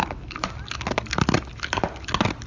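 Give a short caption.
A dog's mouth at close range.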